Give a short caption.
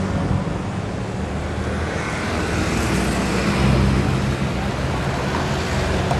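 A car driving in town traffic, heard from inside the car: a steady mix of engine hum and road noise.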